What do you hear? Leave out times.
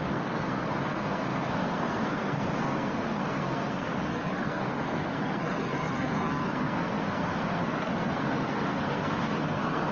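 Road traffic.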